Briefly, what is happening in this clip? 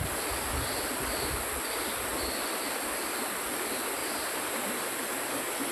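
Steady rush of a shallow river flowing.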